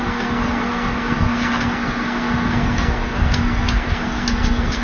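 A steady mechanical hum with low rumble, and scattered faint ticks, more of them in the second half.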